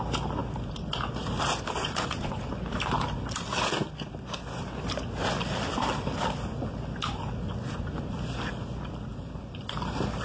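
Close-miked chewing and crunching of crispy fried chicken breading, in irregular crunches, with one loud crunch about a third of the way through and a quieter spell near the end.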